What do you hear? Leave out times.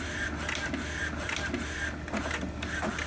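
Epson XP-8500 inkjet photo printer printing a print-head alignment pattern, with a faint run of small ticks and clicks.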